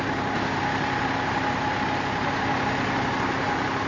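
Agri King tractor engine running steadily while driving a belt-driven air compressor, a loud even mechanical hum with a faint constant whine in it.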